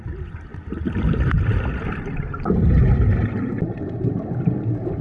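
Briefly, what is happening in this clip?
Scuba regulator breathing underwater.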